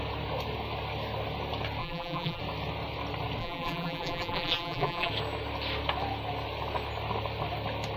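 Catfish gravy boiling in a wok, a steady bubbling with scattered small pops, over a steady low hum.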